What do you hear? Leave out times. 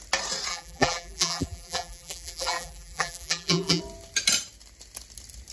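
A metal spoon scraping and tapping against a frying pan as sliced Chinese sausage is stirred, over a light sizzle of frying.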